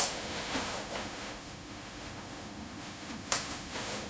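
Trench coat buttons being fastened by hand: two sharp clicks about three seconds apart, with faint rustling of the coat fabric in between.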